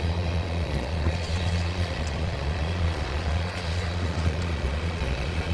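A train running, a steady low rumble, with a few faint sharp clicks about a second in and again around four seconds in.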